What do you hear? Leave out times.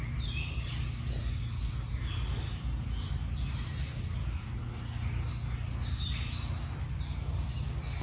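Summer woodland ambience: a steady, high-pitched insect trill, with scattered short chirps and a low rumble underneath.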